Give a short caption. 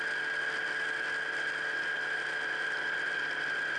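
Vehicle engine running at a steady speed close to the microphone, with a steady high whine over it and no change in pitch.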